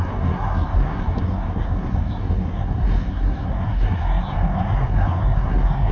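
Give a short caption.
Steady low rumble of idling truck engines, with no birds calling.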